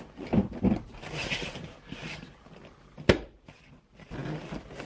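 Leather rear seat cushion of a Saab 9-3 being pressed and shoved down into place, leather rubbing and scraping. There are a couple of thumps early and a sharp snap about three seconds in as the cushion is pushed into its clips.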